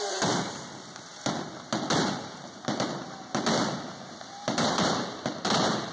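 Fireworks going off in a run of sharp bangs and cracks, starting about half a second in and coming at irregular spacing of roughly half a second to a second, over a steady fizzing hiss.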